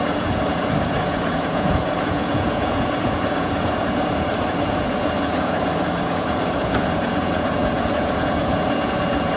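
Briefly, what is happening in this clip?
Metal lathe running, with a twist drill in the tailstock chuck boring into the spinning metal workpiece: a steady machine hum with a constant tone, and a few faint ticks.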